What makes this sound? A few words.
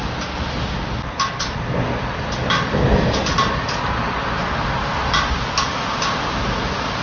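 thunder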